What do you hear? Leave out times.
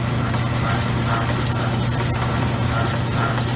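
Small metal lathe running with a steady motor hum as its cutting tool turns down the hub of a nickel-plated toy train drive wheel.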